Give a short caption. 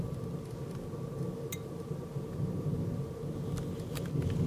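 Rolling thunder from a thunderstorm.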